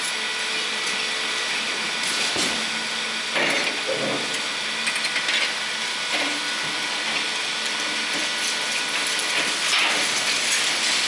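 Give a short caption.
Liebherr R944 demolition excavator running, with a steady engine and hydraulic whine as its long-front arm works.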